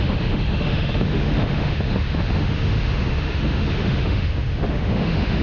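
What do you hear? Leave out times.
Kawasaki Z900RS Cafe's inline-four engine running at a steady cruising pitch under heavy wind rush on the microphone.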